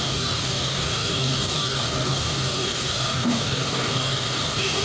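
Steady kitchen background hiss with a low hum, and one soft tap about three and a half seconds in as cut pieces of dough are moved on a wooden board.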